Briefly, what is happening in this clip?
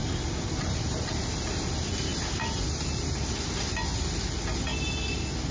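Shredded cabbage and carrots sizzling and frying on a large flat iron tawa, a steady hiss.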